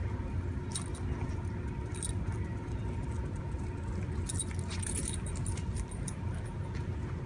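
Steady low outdoor rumble with a faint hum, broken by a few brief, light metallic jingles and clicks from a dog's collar tags as it moves its head, with a short cluster about halfway through.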